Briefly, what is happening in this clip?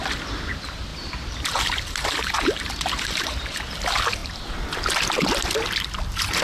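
River water running with irregular splashes and sloshes.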